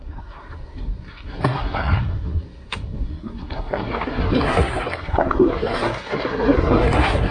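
Water splashing and sloshing around a Rainbow Oasis 4.30 kayak, growing louder about halfway through, with one sharp knock about two and a half seconds in.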